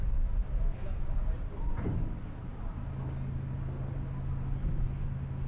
Soundscapes > Other
250827 100222-2 PH Loading a ferryboat
Loading a ferryboat, then leaving. I made this recording in the harbour of Calapan city (Oriental Mindoro, Philippines), from the deck of a ferryboat. One can hear the vehicles (cars, motorcycles and trucks) loading the ship while people are talking and sometimes shouting on the pier. When finished, the gate of the ship are activated (at #15:18) and closed. Recorded in August 2025 with a Zoom H5studio (built-in XY microphones). Fade in/out applied in Audacity.
squeak, field-recording, bang, boom, port, squeaking, engine, ferry, trucks, ship, Philippines, harbour, Calapan-city, load, boat, noisy, voices, machine, pier, loading, ferryboat, motorcycles, heavy, vehicles, machinery, loud, atmosphere, noise, cars